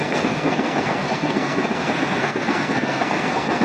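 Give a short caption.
KRL Commuterline electric multiple-unit train passing close by at speed.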